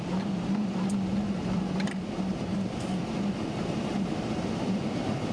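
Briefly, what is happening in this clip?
Steady cockpit noise of a Boeing 747-400 moving on the ground after landing in rain: a constant low drone over a wash of noise.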